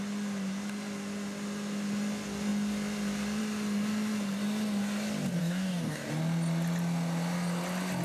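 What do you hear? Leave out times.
Suzuki Samurai 4x4 engines running under load off-road.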